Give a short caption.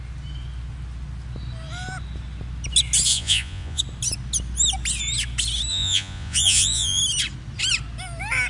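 Baby macaque screaming while held down by its mother.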